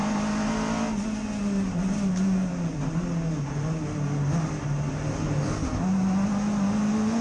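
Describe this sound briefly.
Rallycross Vauxhall Corsa's 2.5-litre XE four-cylinder race engine driven hard, heard from inside the stripped cabin, its note climbing and dropping again and again through the gears of its 3MO six-speed sequential gearbox.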